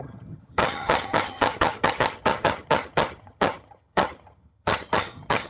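Rapid gunfire from a practical shooting stage: a fast string of shots at about four a second begins about half a second in, breaks briefly past the middle, then resumes. Several shots carry a metallic ring, as from steel targets being hit.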